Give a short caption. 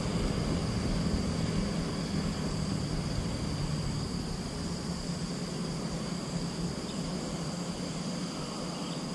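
Steady outdoor drone of insects, one constant high note, over a low steady hum.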